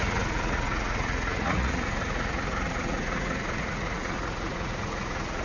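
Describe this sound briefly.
An engine idling steadily, with a low pulsing rhythm.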